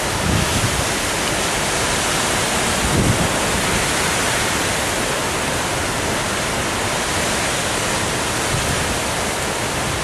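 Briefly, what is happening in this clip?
Strong, gusty storm wind rushing steadily through trees and hedges, with gusts buffeting the microphone in short low thumps a few times.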